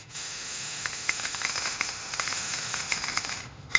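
Aerosol can of Botny rubber paint spraying in one long, crackly hiss, then a brief pause and a short second burst near the end. The can is nearly empty.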